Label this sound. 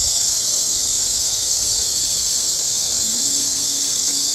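cicada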